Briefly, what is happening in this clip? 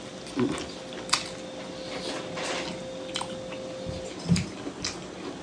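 A person chewing and biting food close to the microphone, with scattered wet mouth noises and a few sharp clicks.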